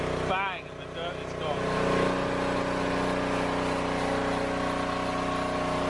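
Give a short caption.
Pressure washer running steadily, its motor and pump humming under the hiss of the water jet cleaning a degreased motorcycle engine.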